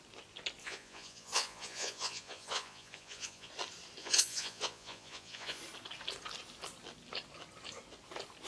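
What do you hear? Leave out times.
Close-miked eating sounds: a person chewing and biting food, with small crunches and irregular clicks, starting on a mouthful of stir-fried pork belly with shishito peppers.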